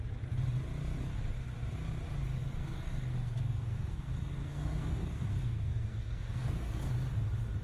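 Motorcycle riding through slow city traffic, recorded from the bike itself: the engine runs with a steady low rumble.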